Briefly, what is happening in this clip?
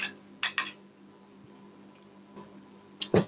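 Close-miked eating sounds: chewing, lip smacks and short wet clicks as tandoori chicken is pulled apart and eaten with the fingers, with one longer, louder throaty mouth sound late on. A faint steady hum runs underneath.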